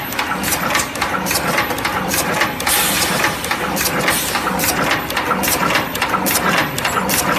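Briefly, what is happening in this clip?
Automatic wire cutting, stripping and two-end terminal crimping machine running.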